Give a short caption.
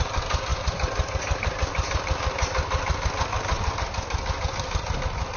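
Single-cylinder diesel engine of a two-wheeled power tiller pulling a loaded trolley, running steadily with a rapid, even beat.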